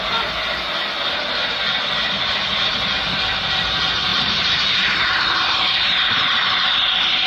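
H0 model train running on the layout's track, a steady mechanical whirr of motor and wheels on rails that grows louder about five seconds in.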